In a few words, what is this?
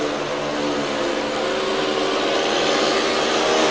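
speedway motorcycle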